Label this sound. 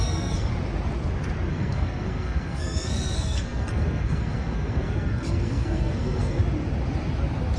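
bird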